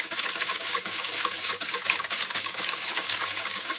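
Wire whisk beating a thin milk mixture in a plastic bowl: steady liquid sloshing with rapid light clicks of the wires against the bowl.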